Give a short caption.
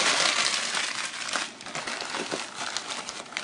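Crumpled newspaper being stuffed and pressed down by hand into a foam-lined shipping box.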